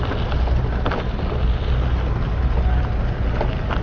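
Wind buffeting the microphone while riding a bicycle: a steady low rumble with hiss over it.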